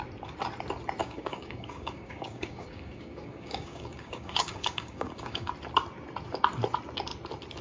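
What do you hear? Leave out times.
A small dog eating kibble mixed with chicken and chayote pieces in broth from a stainless steel bowl.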